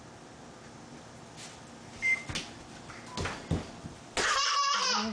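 A young child's high, wavering squeal of excitement, lasting about a second, comes about two-thirds of the way through. Before it there is a short high beep and a few light knocks of a ball against the toy hoop and floor.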